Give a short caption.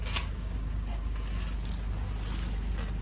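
Taxi engine running, a steady low rumble heard from inside the cabin, with a few faint knocks.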